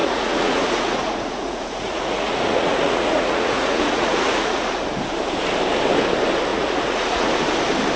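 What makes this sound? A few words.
surf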